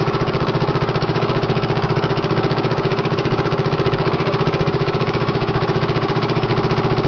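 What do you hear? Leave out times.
Small boat's engine running steadily at cruising speed while under way, loud and unchanging throughout.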